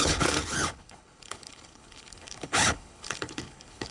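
Cordless drill driving a screw through sheet-metal roof trim; the motor's whine wavers in pitch as the screw bites and stops about a second in. A short second burst near three seconds, then a few light clicks and taps.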